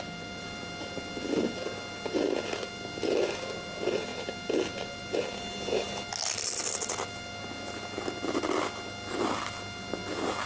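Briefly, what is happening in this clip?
Biting into crisp, flaky fried sanga bhaley (a layered Tibetan khapse pastry).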